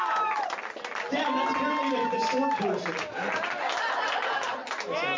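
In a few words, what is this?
voices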